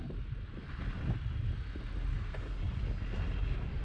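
Wind buffeting the microphone of a bicycle-mounted GoPro while riding, a steady low rumble, with the hiss of bicycle tyres rolling over packed snow.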